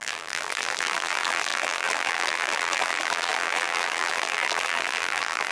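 Audience applauding, breaking out suddenly just after the start and keeping up steadily.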